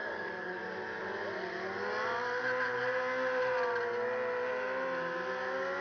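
Stunt motorcycle engine held at high revs, its pitch wavering up and down, loudest about three and a half seconds in.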